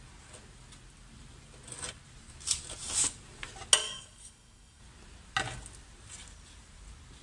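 A metal spoon scraping and clinking against a stainless-steel saucepan as caramel is spooned out: a few faint scrapes and clicks, the sharpest about four seconds in.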